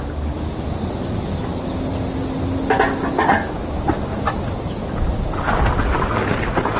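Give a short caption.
Insects droning steadily in a high-pitched, continuous buzz, with scattered sharp knocks and clinks of camp cooking gear being handled and set up.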